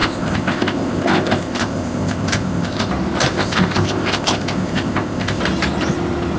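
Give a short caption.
JCB 3DX backhoe loader's diesel engine running at working revs while the backhoe bucket digs and scrapes soil, with many sharp knocks and clatters of bucket and stones.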